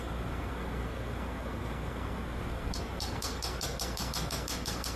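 Rapid, even metallic clicking, about six clicks a second, starting about two and a half seconds in: a small hydraulic relief valve part shaken by hand so its inner piece rattles back and forth, a check that it moves very freely in its bore.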